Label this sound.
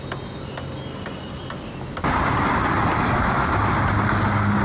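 table tennis ball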